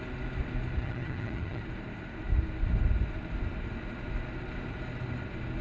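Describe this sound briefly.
San Francisco cable car climbing toward the listener on its rails: a steady whirring hum with several high ringing tones, broken by a few low thumps.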